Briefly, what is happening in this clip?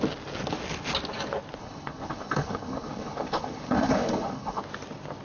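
Plastic pry tool working around the clips of an all-in-one PC's plastic rear cover: scattered clicks and taps.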